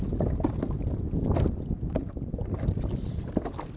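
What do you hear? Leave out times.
Water slapping and sloshing against a stand-up paddleboard as it rocks on choppy ocean swell, with wind buffeting the microphone.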